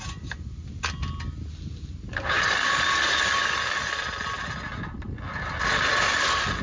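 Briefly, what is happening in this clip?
Reciprocating saw with a fresh blade cutting through an exhaust pipe.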